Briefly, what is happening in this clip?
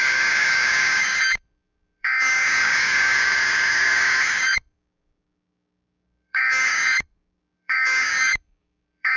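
Emergency Alert System SAME data bursts from an alert receiver.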